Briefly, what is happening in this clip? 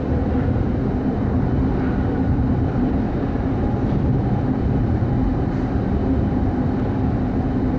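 Ice rink ambience during a hockey game played at the far end.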